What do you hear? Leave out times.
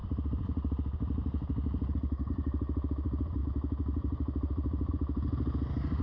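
Off-road vehicle engine running steadily while riding a rough trail.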